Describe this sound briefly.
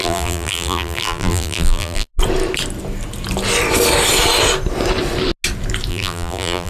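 Close-miked wet squelching and squishing of fingers kneading rice into a thin, oily fish curry, with many small wet clicks, interleaved with the smacking of mouthfuls being chewed.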